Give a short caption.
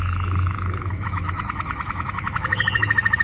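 Waterslager canary singing: a few quick rising notes.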